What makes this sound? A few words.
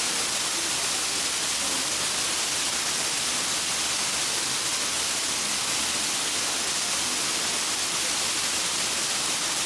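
noise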